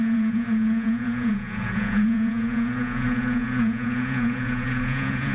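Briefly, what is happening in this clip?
Citroën C2 R2 rally car's 1.6-litre four-cylinder engine driven hard on a snowy road.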